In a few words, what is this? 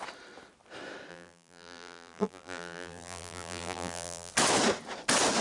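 shotgun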